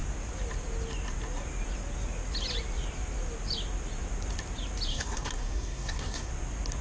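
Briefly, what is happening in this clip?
Small garden birds chirping: short, high calls scattered throughout, over a steady high hiss.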